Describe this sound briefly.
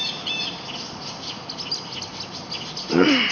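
Wild birds chirping and singing in short repeated high notes over steady outdoor background noise.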